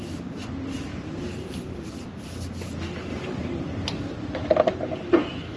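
Soft, faint brushing and rubbing of a paintbrush laying caliper paint onto a brake caliper, with dabs into the paint cup. A few short squeaky sounds come about four and a half seconds in.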